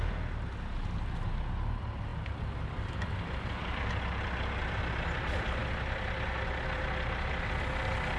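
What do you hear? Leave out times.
Loaded Kenworth dump truck and pup trailer pulling away, its diesel engine running under load.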